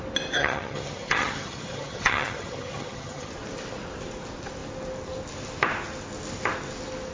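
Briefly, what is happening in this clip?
Hammer blows on building work.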